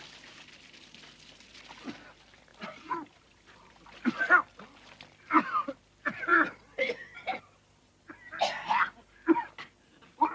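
A man coughing and gasping in repeated harsh fits, choking for breath after nearly suffocating; a soft hiss comes first, before the coughing starts about two and a half seconds in.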